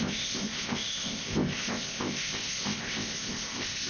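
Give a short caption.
Steam locomotive working a train away from a station with a loud, continuous hiss of escaping steam, as from open cylinder drain cocks.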